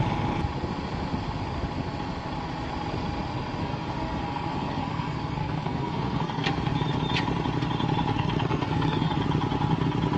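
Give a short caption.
Motorcycle engines idling.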